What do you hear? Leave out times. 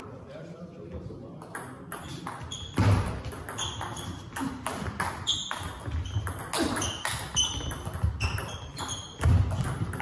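Table tennis rallies: the plastic ball clicking off bats and table in quick runs of short pings, with pauses between points. A few louder thumps stand out.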